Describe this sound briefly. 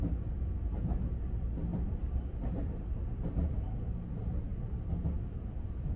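Electric commuter train running at speed, heard from inside the front car.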